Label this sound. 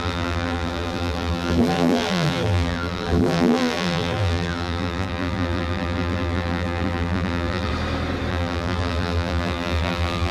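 motorcycle engine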